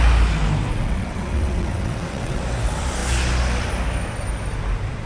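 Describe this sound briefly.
A BMW i8 pulling away and driving past on a wet street, with other traffic running behind.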